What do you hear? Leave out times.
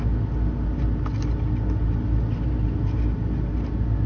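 Steady low machine hum and rumble that does not change, with a few faint clicks over it.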